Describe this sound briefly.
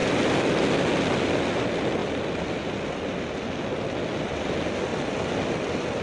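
Small high-wing propeller plane in flight: a steady rush of wind over an outside-mounted camera with the engine and propeller droning beneath.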